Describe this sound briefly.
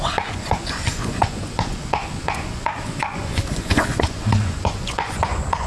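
Steady rhythmic pounding of a pestle in a mortar.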